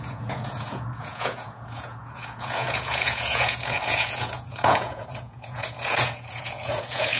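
Packaging being torn open and crinkled by hand, starting about two seconds in, with a few sharp clicks and snaps among the rustling.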